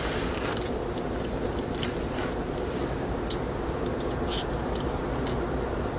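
Scattered small clicks and taps as a smartphone motherboard is pressed and seated into its plastic frame. They sound over a steady low hum, with a sharper click shortly after the start and another near the middle.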